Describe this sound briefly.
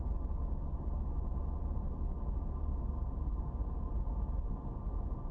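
Car cabin noise while driving at steady speed: a constant low rumble of tyres and engine, with a steady hum running through it.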